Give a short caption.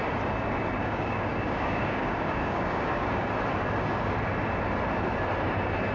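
Jet airliner engines running steadily, a broad rumble with a high whine over it, slowly getting louder.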